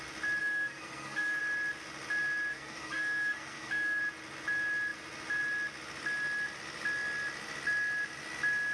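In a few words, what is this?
reversing alarm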